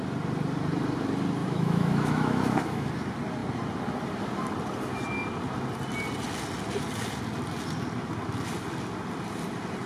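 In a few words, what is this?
traffic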